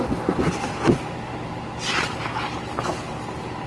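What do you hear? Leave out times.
Hands handling a large paper photobook.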